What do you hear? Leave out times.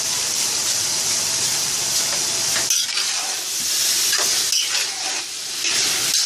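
Ground beef and sliced button mushrooms sizzling in a large aluminium pot, while a metal spoon stirring them clinks and scrapes against the pot in quick runs of sharp clicks.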